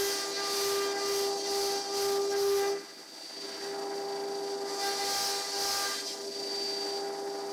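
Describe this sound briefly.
CNC router cutting into a wooden panel: a steady high spindle whine under hissing cutting noise that swells and fades as the bit moves through the wood.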